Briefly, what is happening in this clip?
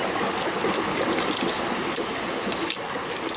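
Plastic instant-noodle wrappers and seasoning sachets crinkling and tearing as they are handled, in irregular crackles.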